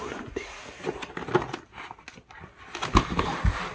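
Clear plastic air-column cushion packaging crinkling and rustling as it is handled and pulled away, with a few dull knocks about three seconds in.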